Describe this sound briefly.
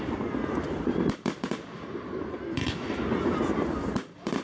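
Aerial firework shells bursting overhead.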